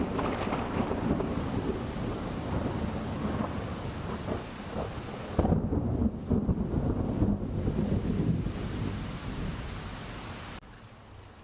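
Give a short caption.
Close thunder.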